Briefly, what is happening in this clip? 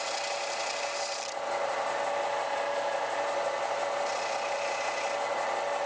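Vertical belt sander running steadily, with a rasping hiss that comes and goes several times as the cut edges of small fibreglass circuit boards are pressed against the moving belt to smooth them.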